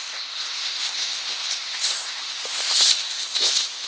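Shallow creek water flowing steadily over a flat rock bed, with two louder splashes about three seconds in as wading boots move through the water.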